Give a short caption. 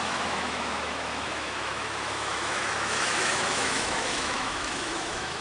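Street traffic.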